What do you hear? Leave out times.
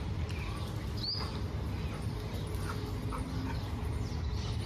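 A pack of dogs in a yard.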